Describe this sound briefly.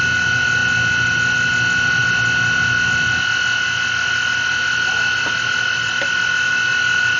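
Milling machine spindle turning a boring head that bores out the big end of an air-compressor connecting rod, a steady high-pitched whine.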